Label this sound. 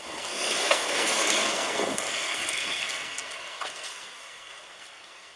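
railbus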